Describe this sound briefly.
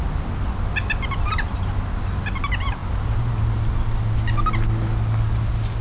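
Short, high chirping animal calls in three quick clusters, over a steady low rumble and hiss.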